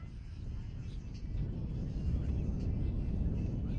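Wind rumbling on the microphone in a steady low buffeting, with faint voices in the background.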